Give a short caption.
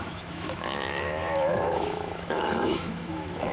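Steller sea lions roaring and growling, many calls following and overlapping one another, some held on a pitch and others rough.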